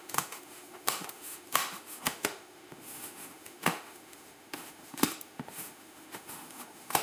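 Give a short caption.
Scissors cutting along the packing-taped seam of a cardboard box: a series of irregular sharp snips and scrapes as the tape is slit.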